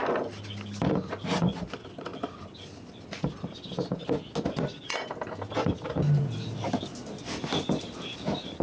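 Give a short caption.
A screwdriver working on the metal gear head of a corded angle grinder: irregular small metal clicks, taps and scrapes as the grinder is turned and handled on a workbench.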